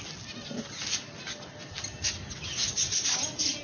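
Caged finches and other small aviary birds giving scattered short chirps, with some rustling.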